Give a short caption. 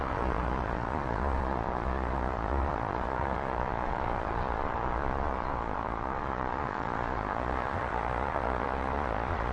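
Steady city street traffic: a dense wash of vehicle noise with low engine drones that shift in pitch as vehicles idle and move.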